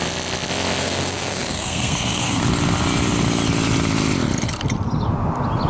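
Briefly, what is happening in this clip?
Homelite gas string trimmer's two-stroke engine running while edging the grass along a sidewalk, its line cutting the grass edge.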